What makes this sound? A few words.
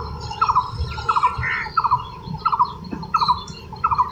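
bird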